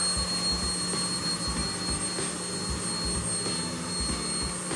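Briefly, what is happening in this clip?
Steady train machinery noise heard inside a steel caboose: a constant low hum under a high-pitched whine, with irregular low thumps and knocks throughout.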